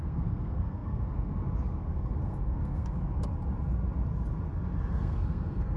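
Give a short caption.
Car road noise heard from inside the cabin while driving: a steady low rumble of tyres and engine that swells louder several times.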